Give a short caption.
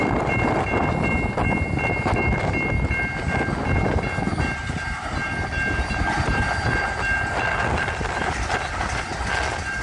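Freight train of covered hopper cars rolling through a road crossing, steel wheels clattering and rumbling over the rails. A crossing-signal bell rings steadily over it.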